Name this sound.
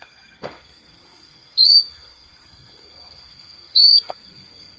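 canary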